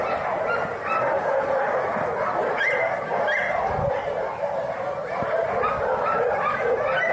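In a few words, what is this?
dog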